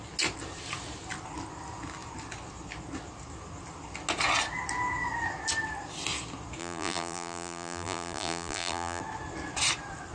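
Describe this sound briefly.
Spoon and fork clicking against the plate and soup bowl while eating.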